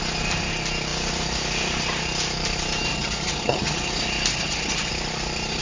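Steady rushing noise of a wooden pallet fire burning in a smoke-filled burn room, with a few faint clicks and knocks scattered through it.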